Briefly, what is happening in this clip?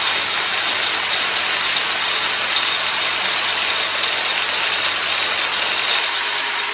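MOAB, a six-barrel, belt-fed Gatling-style foam dart blaster, firing non-stop in a dense, steady mechanical rattle with a faint motor hum.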